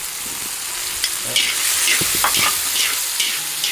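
Chopped food stir-frying in a large black wok: a steady sizzle of hot oil, with long chopsticks stirring and scraping through it in a series of quick strokes.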